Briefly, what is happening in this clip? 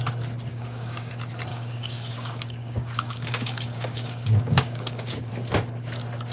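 Limes squeezed by hand over a bowl of diced raw fish, the rind crackling and the juice squirting and dripping in irregular small clicks. A steady low hum runs underneath.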